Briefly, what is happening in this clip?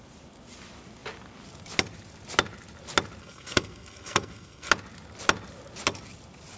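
Hand hammer striking a concrete cinder block wall, breaking through the block's inner web.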